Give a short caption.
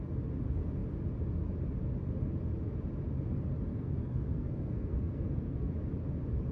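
Steady low rumble in the cabin of an Airbus A350-900 taxiing, its Rolls-Royce Trent XWB engines at low taxi power.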